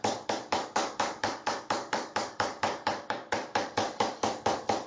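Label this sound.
punch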